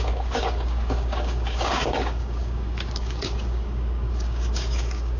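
Trading cards being handled and slid by hand: a few faint clicks and a brief rustle about one and a half seconds in, over a steady low hum.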